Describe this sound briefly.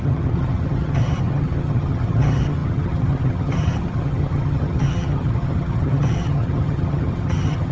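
M3D 3D printer running a motion test: a steady low hum from its motors.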